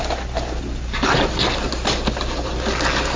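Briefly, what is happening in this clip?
Small sealed cardboard card boxes being tipped over, slid and stacked on a tabletop: a series of light knocks and scrapes.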